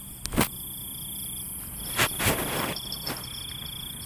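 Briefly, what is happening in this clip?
Crickets and other night insects trilling steadily.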